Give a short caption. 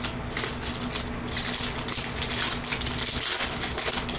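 Foil wrapper of an Optic basketball card pack crinkling and tearing open in the hands, with quick irregular clicks and rustles.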